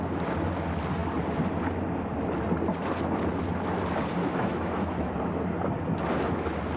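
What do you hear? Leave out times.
Boat engine running steadily, a constant low hum, under wind blowing on the microphone.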